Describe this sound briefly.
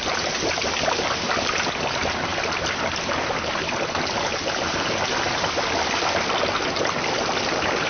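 Water running and splashing steadily, as from a tap into a sink.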